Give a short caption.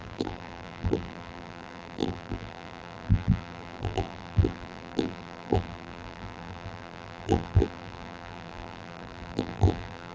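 Computer mouse buttons clicking at an irregular pace, often in quick pairs, against near silence.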